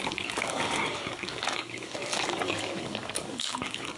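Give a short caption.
Close-miked chewing and biting of McDonald's food (chicken sandwich, fries, apple slices), with crunches and many small sharp mouth clicks throughout.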